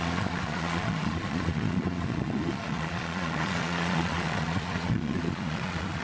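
Caterpillar bulldozer's diesel engine running steadily: a low drone under a broad rushing noise.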